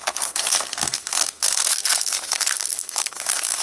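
Plastic wrapper of a trading card pack crinkling and crackling in the hands as it is handled and opened, with many irregular small clicks.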